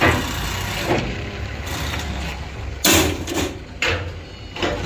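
Scrap metal being moved around in the back of a van, making a series of clanks and knocks, the loudest about three seconds in, over a low steady rumble.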